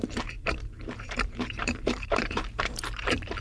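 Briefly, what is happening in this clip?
Close-miked chewing of crispy boneless fried chicken, with many crunches.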